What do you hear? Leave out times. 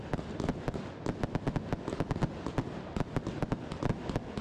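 Aerial fireworks launching and bursting in a rapid, nearly continuous stream of sharp bangs and crackles.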